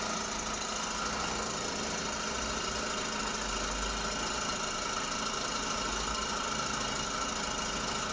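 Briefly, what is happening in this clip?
Steady hum of an electric machine running without pause, with a constant high tone over a lower drone and a background hiss.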